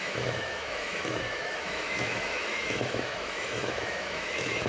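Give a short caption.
Electric hand mixer running steadily, its twin beaters churning thick banana bread batter in a stainless steel bowl, with a steady whine that wavers slightly in pitch.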